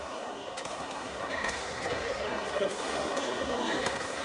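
Badminton rally in a large hall: several sharp strikes of rackets on the shuttlecock, with short squeaks of shoes on the court floor over a steady hall din.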